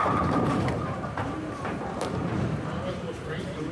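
Bowling ball hitting the pins at the start, a sudden crash with the pins clattering and ringing away over about a second. A single sharp click follows about two seconds later.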